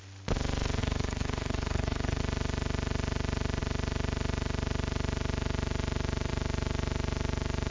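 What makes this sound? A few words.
soundtrack hum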